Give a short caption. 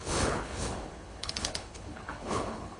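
3/8-drive torque wrench ratcheting the oil pump retaining bolts down on an Austin Midget A-series engine block, in repeated bursts of pawl clicking. A few sharp single clicks stand out.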